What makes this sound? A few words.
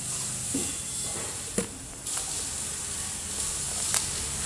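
traffic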